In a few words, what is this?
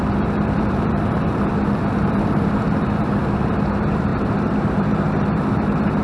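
aircraft engine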